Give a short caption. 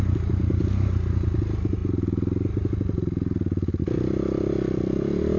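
Two-stroke dirt bike engine running under way on a rough trail, its revs rising and falling with the throttle. Now and then a sharp knock or clatter comes from the bike over rocks and ruts.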